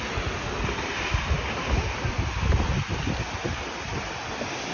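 Wind buffeting the phone microphone in gusts, strongest about two and a half seconds in, over a steady rush of falling water and surf from a waterfall that drops toward the sea.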